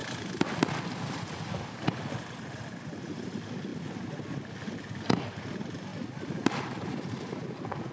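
Aerial firework shells bursting: seven sharp bangs at uneven intervals. Two come close together about half a second in, single ones around one and a half, four and a half and six and a half seconds in, and a quick pair near the end.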